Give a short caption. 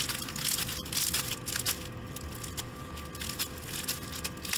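Foam-bead slime (floam) being squeezed and kneaded by hand, giving dense crackling and popping clicks.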